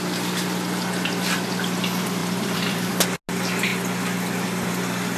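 Reef aquarium water circulation: water trickling and splashing with scattered drips over a steady low hum. The sound cuts out for a moment about two-thirds through.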